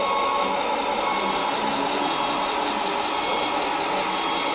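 Radio-controlled scale truck running, a steady whirring with no pauses.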